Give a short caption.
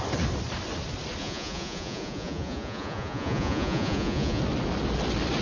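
Rocket launch roar.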